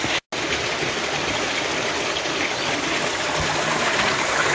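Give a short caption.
Running water, a steady stream-like rush.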